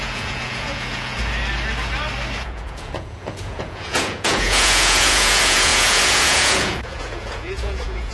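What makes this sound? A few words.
Gatling gun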